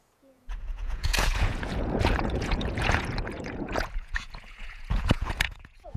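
Water plunge heard from a camera carried into a river pool: a sudden splash about half a second in, then dense underwater rushing and bubbling. This is followed by scattered splashes and water sloshing against the camera as it comes back up and the sound dies down.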